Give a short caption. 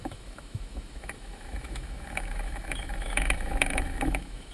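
Muffled underwater sound heard through a GoPro Hero2's sealed housing.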